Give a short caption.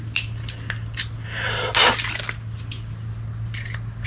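Sharp metal knocks and taps on a steel cross-pin differential as a part is tapped home into the case.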